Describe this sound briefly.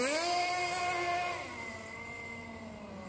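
Radio-controlled drift car's motor whining at a high pitch.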